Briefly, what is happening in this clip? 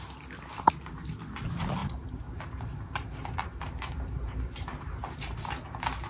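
Toy poodle crunching dry dog food from a stainless steel bowl: many small crunches and clicks.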